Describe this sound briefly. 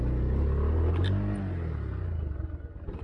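Motorcycle engine revving hard as the bike is ridden up a steep off-road slope.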